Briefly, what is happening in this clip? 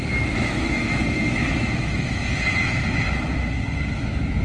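Twin-engine jet airliner at takeoff thrust on its takeoff roll.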